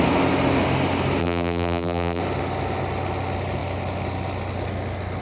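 Ford TW-35 tractor's diesel engine running steadily under load as it pulls a Howard chisel plough through the soil, fading slowly as the tractor moves away.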